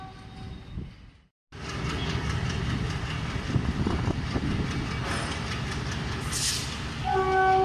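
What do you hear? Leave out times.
Diesel locomotive hauling a freight train of covered wagons past, its engine running and the wheels clattering on the rails.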